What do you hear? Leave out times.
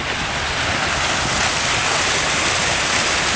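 Rows of small fountain jets splashing steadily into a shallow pool, a continuous spatter of falling water.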